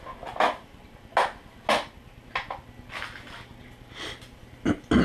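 Hard plastic-and-composite clacks of Dart 400 quadcopter frame plates and arms being handled and set down on a tile floor, a string of separate sharp knocks with the two loudest about a second and a half and two seconds in. A duller, heavier thump near the end.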